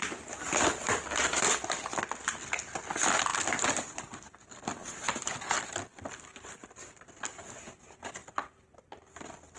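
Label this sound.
plastic packaging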